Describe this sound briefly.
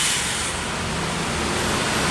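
Bosch BSH180 18-volt cordless band saw cutting through 40 mm square hollow steel tube with a 2 mm wall.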